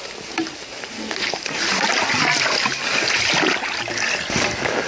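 Rustling through wet grass with irregular knocks and scrapes as a plastic tube eel trap is handled in marshy ground, busiest in the middle of the stretch.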